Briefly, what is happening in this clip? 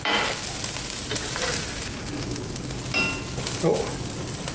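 Metal tongs knocking and clinking against a cast iron Dutch oven as pieces of seared beef and onion are dropped in, over a faint sizzle from the meat on a hot steel plate.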